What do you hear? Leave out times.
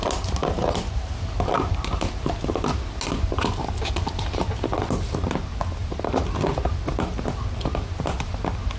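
A Patterdale terrier gnawing at a plastic peanut butter jar and its screw lid.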